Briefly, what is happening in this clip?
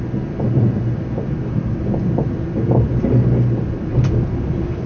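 Interior of a JR East E353 series electric train running at speed: a steady rumble and hum of the wheels and running gear, with irregular clicks and knocks as the wheels cross rail joints and points.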